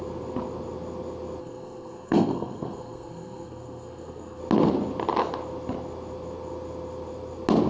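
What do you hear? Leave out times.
Aerial firework shells bursting one at a time.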